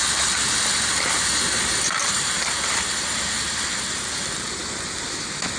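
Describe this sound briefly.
Chicken frying in a wok, a steady high sizzle that slowly fades, broken by a few sharp knocks as a green coconut is split open and handled.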